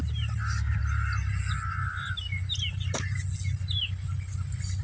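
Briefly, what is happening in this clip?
A kahi hoe's blade striking and dragging through dry, clumpy soil.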